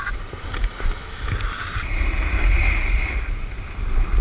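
A snowboard sliding and scraping over groomed snow, a steady hiss that swells about two to three seconds in, with wind rumbling on the camera's microphone underneath.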